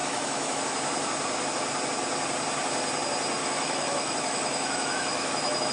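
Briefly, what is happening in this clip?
Whirlpool AWM5145 front-loading washing machine on its spin cycle: a steady running noise with a motor whine that holds one pitch.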